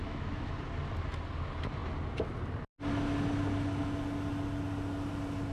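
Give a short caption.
Heavy vehicle engines running in a busy yard.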